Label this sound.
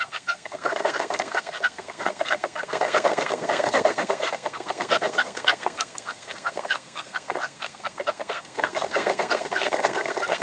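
partridge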